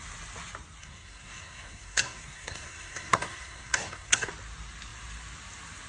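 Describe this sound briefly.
Noodles, beef and broccoli sizzling in a metal wok as they are stir-fried, with irregular sharp knocks and scrapes of the spatula and tongs against the pan.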